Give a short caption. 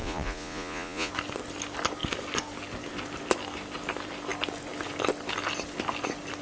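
Eating a chicken shawarma: irregular soft crunching bites and chewing mouth sounds, with a faint steady hum underneath.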